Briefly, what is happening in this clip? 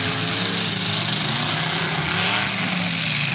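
Several demolition derby cars' engines running and revving together, their pitches rising and falling as the cars drive and ram one another.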